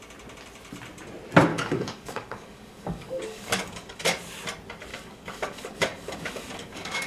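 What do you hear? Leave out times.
Cast-iron skillet being handled on the stove and wiped out with a cloth: scattered knocks, clinks and rubbing.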